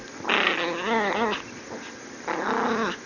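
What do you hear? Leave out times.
Chihuahua puppy's high-pitched play growls while tugging on a plush toy: four wavering growls.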